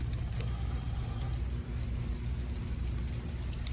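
Light rain: scattered raindrops landing as sharp ticks, the loudest just after the start and a few more near the end, over a steady low rumble.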